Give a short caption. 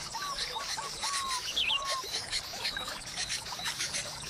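Sooty-headed bulbuls calling: short bubbly phrases repeating again and again over a dense chatter of high chirps.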